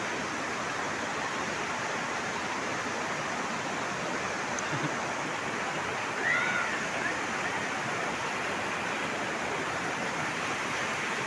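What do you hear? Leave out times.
Water rushing steadily across a small dam's crest and spilling over its rocky edge, a continuous even rush.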